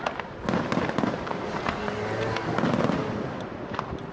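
Aerial firework shells (bombe da tiro) launching and bursting: many sharp bangs in quick, irregular succession.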